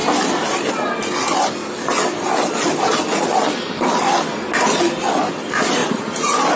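Steel spoon stirring melting jaggery and water in a kadhai on high flame, with repeated scrapes and clinks of metal against the pan.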